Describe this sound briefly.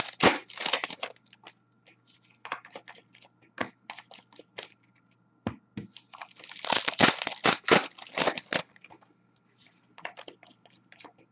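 Packs of 2019-20 Upper Deck Series 1 hockey cards being torn open.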